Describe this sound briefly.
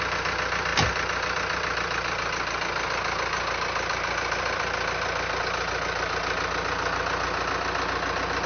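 Farm tractor engine idling steadily close by.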